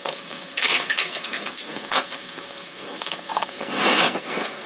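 Plastic DVD case being handled and opened: a series of sharp plastic clicks and snaps, the loudest about two seconds in, then a rustle of hands on the case.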